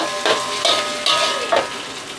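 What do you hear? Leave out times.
Food sizzling loudly in hot oil in a wok.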